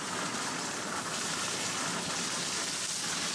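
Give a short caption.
Car driving slowly along a wet, slushy street: a steady hiss of tyres and road noise.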